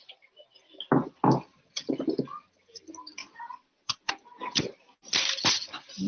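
A series of short, sharp clinks and knocks from kitchenware being handled, a crockery mug among it, with the loudest clatter about five and a half seconds in.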